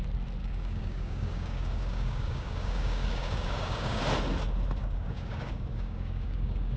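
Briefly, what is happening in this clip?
Wind buffeting the microphone and water washing past the hull of a sailing catamaran under way, over a steady low rumble.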